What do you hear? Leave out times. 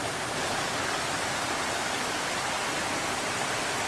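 A shallow rocky stream rushing steadily over stones and small cascades.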